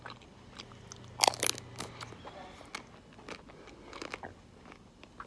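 A bite into a hard-coated ice cream bar, the shell crunching loudly about one and a half seconds in, followed by close-up chewing with small crackles of the coating.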